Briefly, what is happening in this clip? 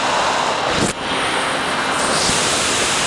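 Steady hiss on the audio channel of the FPV plane's analog video downlink.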